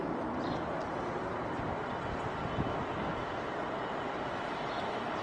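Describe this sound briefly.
A steady distant rumble of an approaching Class 66 diesel-hauled freight train, with a small bird chirping over and over in short high notes through the first two-thirds.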